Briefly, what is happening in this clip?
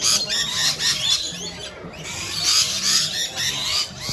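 A flock of rainbow lorikeets screeching and chattering, a dense, unbroken chorus of shrill, overlapping calls.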